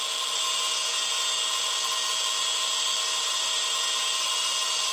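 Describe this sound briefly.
A motor-driven machine running steadily: an even whine made of several steady tones over a hiss, with no change in pitch or level.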